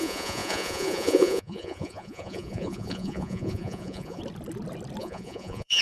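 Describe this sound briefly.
A string of separate animal calls cut one after another, each starting and stopping abruptly: a drawn-out pitched call, several harsh cries, a long wavering call, low repeated calls.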